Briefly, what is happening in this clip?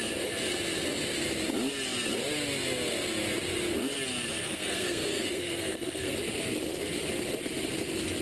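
A pack of vintage twinshock motocross motorcycles idling and revving together. Throttles are blipped again and again, so rising and falling revs overlap all the time.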